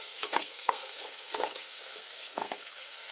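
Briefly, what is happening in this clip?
Mawa cooking down with milk and ghee in a nonstick pan over high heat, sizzling steadily.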